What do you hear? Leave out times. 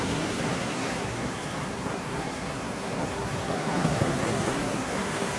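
Ocean surf breaking and washing among rocks on a sandy beach.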